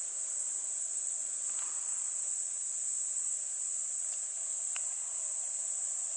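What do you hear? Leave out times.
Steady high-pitched drone of insects.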